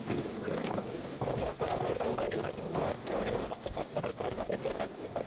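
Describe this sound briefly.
Hubbub of many people talking at once across a large hall, no single voice standing out, with frequent small clicks and knocks running through it.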